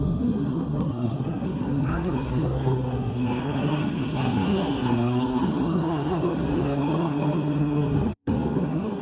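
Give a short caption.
A vintage bus's engine running as it comes up the street.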